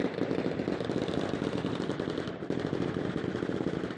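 Fireworks firing a dense, rapid, unbroken string of sharp cracks for about four seconds, stopping just before the end.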